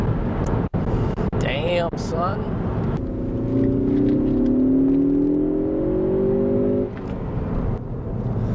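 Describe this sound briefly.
Ford Focus ST's turbocharged four-cylinder engine, heard from inside the cabin under hard acceleration.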